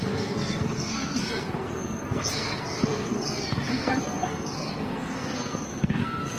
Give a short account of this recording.
Park Day. This soundscape was recorded in Chía, near a main road, at 5 o'clock in the afternoon. We can identify sounds mainly of people walking and talking, children playing, people playing sports, swings squeaking, wind and birds. We can also hear a light traffic in the background, and an airplane passing over the place.